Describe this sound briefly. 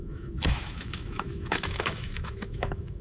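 Wood being chopped with a blade.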